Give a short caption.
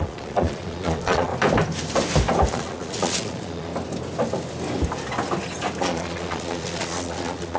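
Barn stall sounds: scattered knocks, clicks and rustles over a steady low hum.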